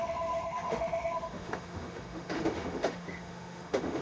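A steady low hum, with a held two-note tone for about a second and a half at the start, then a few faint knocks.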